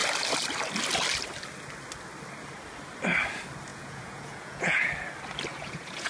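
A canoe getting under way: a quick run of small splashes and knocks against the hull, then two single paddle-stroke splashes about three and four and a half seconds in.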